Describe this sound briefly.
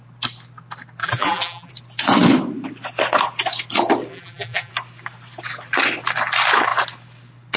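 Cardboard hobby box of Upper Deck hockey cards being torn open and its foil packs pulled out, crinkling and set down on a desk in irregular bursts of crackle and clicks.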